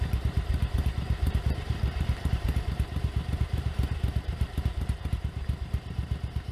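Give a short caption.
Ducati 900SS bevel-drive V-twin engine running steadily.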